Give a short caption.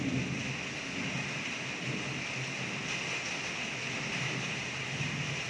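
Heavy rain falling on a carport roof and pouring off its edge, a steady hiss.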